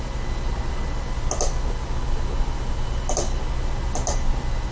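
Three faint computer mouse clicks, each a quick press-and-release, the last two close together, over a low steady hum.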